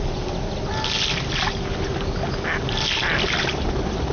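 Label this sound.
duck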